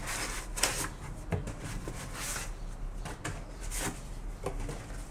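Cardboard being torn apart by hand, a few short ripping tears spaced a second or two apart.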